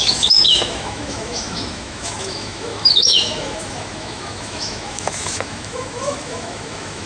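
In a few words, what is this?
bird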